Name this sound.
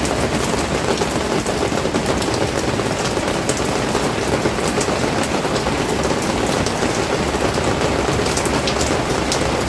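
rain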